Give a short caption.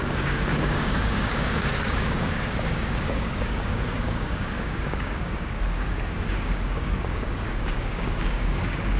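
City street traffic heard through a binaural microphone.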